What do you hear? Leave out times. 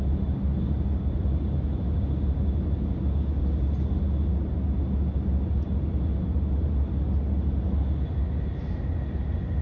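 Running noise of a Kyushu Shinkansen N700-series train heard inside the passenger car.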